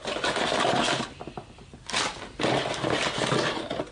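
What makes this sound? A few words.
plastic packaging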